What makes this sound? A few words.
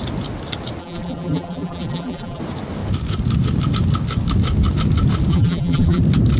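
knife scraping wood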